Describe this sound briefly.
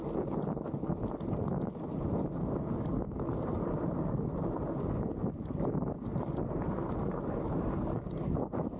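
Mountain bike riding down a rough, rocky trail: a constant rush of wind on the microphone, with irregular clicks and clatter from the tyres and bike going over rocks.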